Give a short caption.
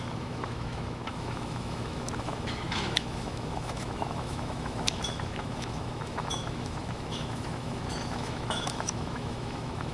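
Dishes and utensils clinking and knocking now and then, over a steady low hum.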